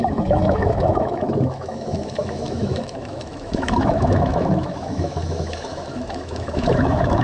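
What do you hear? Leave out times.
Scuba divers breathing through their regulators underwater.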